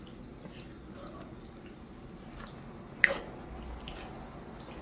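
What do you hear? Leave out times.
Wooden spoon stirring a wet, chunky vegetable stew in a pan.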